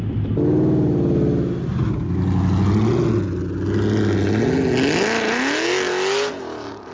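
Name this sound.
car engine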